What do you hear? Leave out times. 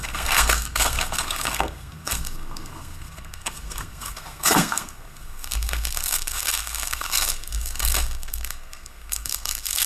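Foil wrappers of 2019-20 Upper Deck hockey card packs crinkling and tearing as the packs are handled, stacked and torn open by hand, with dull thumps of packs set down on the counter.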